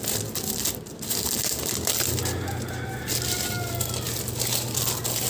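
Clear plastic wrapping crinkling and rustling as an album is handled and slid out of it, with a sharp snap about one and a half seconds in. Near the middle, a faint drawn-out squeak rises over the rustle.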